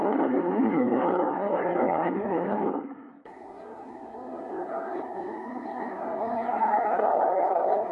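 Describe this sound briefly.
Loud jet noise from a Belgian Air Force F-16's single engine as it flies a display.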